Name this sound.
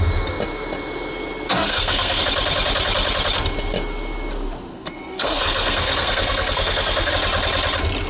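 car engine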